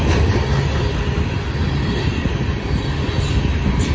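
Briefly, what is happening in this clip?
Coal hopper cars of a long freight train rolling past: a steady rumble of steel wheels on the rails with a rapid clatter of clicks.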